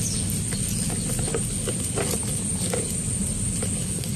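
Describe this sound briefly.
A few faint, scattered clicks and taps from a kitten's paws and claws on a plastic toy, over a steady low outdoor background and a thin high steady hiss.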